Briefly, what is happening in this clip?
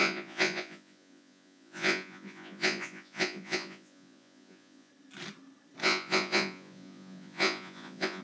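Knife clicking against a ceramic plate while cutting out a pineapple's core.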